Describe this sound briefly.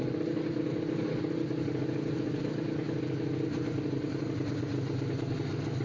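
Yamaha Mio scooter's single-cylinder engine running on a stand, revved in about eight short, sharp throttle blips over a steady idle while it is being tuned.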